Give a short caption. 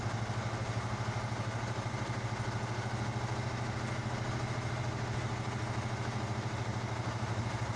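Praga V3S military truck's air-cooled six-cylinder diesel running under way, heard from inside the cab.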